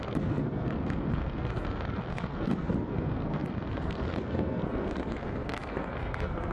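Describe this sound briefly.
Fireworks going off.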